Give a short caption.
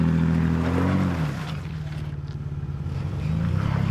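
Ford Bronco engine revving up and down as it crawls over rocks.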